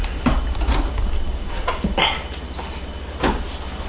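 Plastic blender lid being pressed down and fitted onto the blender jar, with the jar handled on its base: a handful of separate clicks and knocks, over a steady low hum.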